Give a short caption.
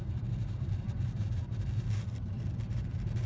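Cabin noise of a Boeing 737-800 taxiing: a steady low hum from its CFM56 turbofan engines at low taxi power, with the rumble of the airframe rolling on the taxiway.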